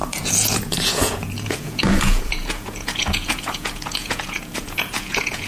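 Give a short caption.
Close-miked chewing of a mouthful of flat stir-fried noodles and vegetables: soft, wet mouth clicks and smacks throughout.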